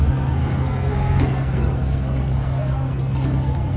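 A steady low engine hum with a few faint light clicks over it.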